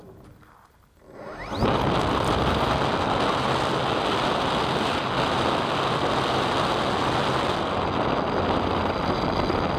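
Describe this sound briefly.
Steady rush of airflow over a camera mounted under an E-flite Timber RC plane in flight.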